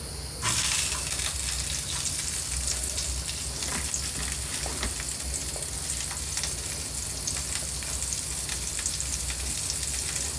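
Butter sizzling as it melts in a hot copper sahan over a wood fire, starting suddenly about half a second in as the butter goes into the pan, then a steady faint hiss with scattered crackles.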